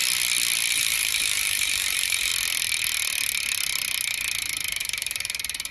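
Cinema VX2 BMX cassette hub freewheeling as the rear wheel coasts: its pawls click so fast they run together into a buzz, which slowly fades and, near the end, breaks up into separate clicks that slow down as the wheel loses speed.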